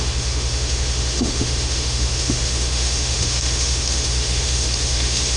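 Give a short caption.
Flour-dredged hamburger steak patties frying in bacon grease in a skillet: a steady sizzle, with a few short knocks from the pan a handful of times.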